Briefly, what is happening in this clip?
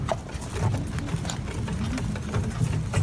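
Hooves of a Gelderland horse clip-clopping as it is driven in harness.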